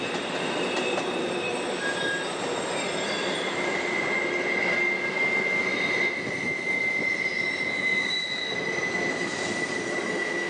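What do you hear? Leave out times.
Double-stack container freight cars rolling past on a curve, their wheels squealing in long, high, steady tones that come and go over a continuous rumble of the train.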